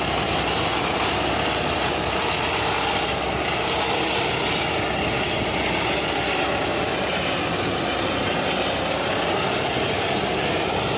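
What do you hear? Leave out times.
Helicopter flying low and coming in to land.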